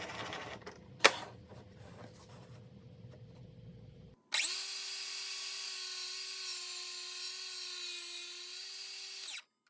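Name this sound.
table saw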